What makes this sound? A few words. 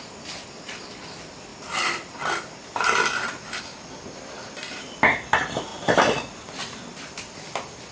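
metal tool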